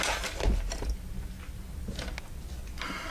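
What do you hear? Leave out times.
Handling noise from multimeter test leads and probes: scattered light clicks and knocks.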